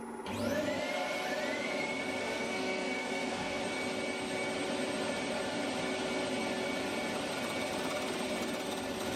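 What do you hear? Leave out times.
A wood lathe runs with a low hum.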